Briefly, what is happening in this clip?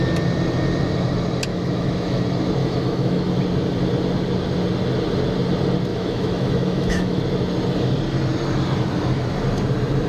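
Cabin noise of a Piper M500's Pratt & Whitney PT6A-42A turboprop in flight.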